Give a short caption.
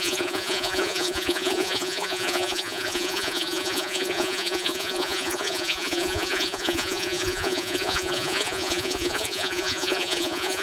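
Water pouring in a steady stream from a spout into a temple's stone water trough (sugwak), splashing continuously into the basin.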